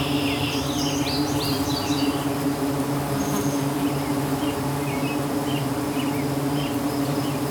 South Frontenac, ON, Canada - Black Locust tree with bees & birds
An enormous black locust tree covered in white blossoms, being enjoyed by thousands of bees. Zoom H2n underneath tree, facing upwards. Birds sing. An airplane passes. Screen doors are heard in the distance.
June 2016